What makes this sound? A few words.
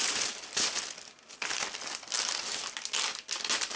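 plastic bag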